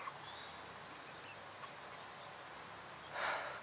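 Steady high-pitched insect chorus, an unbroken trill, with two faint rushes of noise, one at the start and one about three seconds in.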